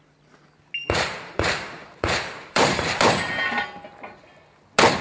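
Shotgun firing six shots: five in quick succession about half a second apart, then a pause of nearly two seconds before the sixth. A ringing tone lingers after some of the shots.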